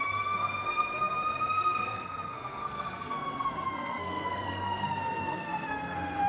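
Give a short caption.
Fire engine siren wailing.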